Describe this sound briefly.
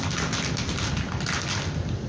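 Irregular crinkling and crackling of a small wrapper or packet worked in the hands.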